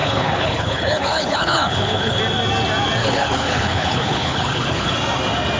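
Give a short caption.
Steady roadway noise with a crowd of people talking and calling out.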